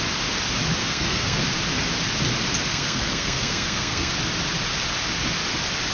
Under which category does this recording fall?
Soundscapes > Urban